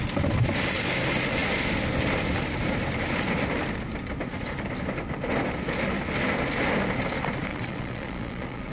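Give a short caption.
Heavy rain pelting a car's roof and windshield, heard from inside the car, with scattered sharp knocks.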